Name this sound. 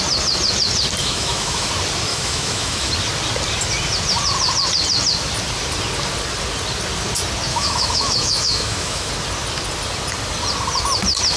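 bird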